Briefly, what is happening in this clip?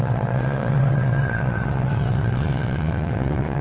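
Golf cart driving along airfield pavement.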